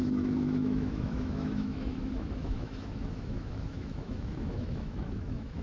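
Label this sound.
vehicle engine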